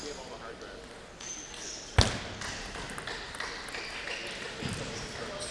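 Table tennis ball being struck and bouncing during a short point, a few light clicks with one sharp crack about one and a half seconds in, the loudest sound.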